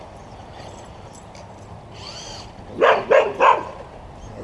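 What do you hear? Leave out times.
Blue heeler (Australian cattle dog) play-barking while it chases an RC car.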